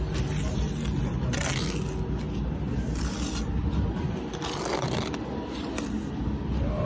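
A steel trowel scraping wet mortar along the top of concrete blocks, a few short scraping strokes over a steady low rumble.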